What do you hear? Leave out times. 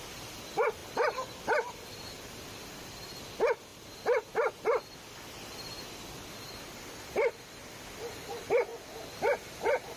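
Bhotia (Himalayan sheepdog) dogs alarm-barking at a leopard near the fence, in quick runs of two to four barks.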